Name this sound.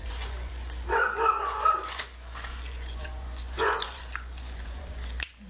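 dog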